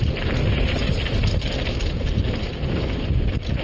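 Wind rushing over an action camera's microphone on a mountain bike descending a dusty dirt trail at speed, mixed with the irregular rattles and knocks of the bike over the rough ground.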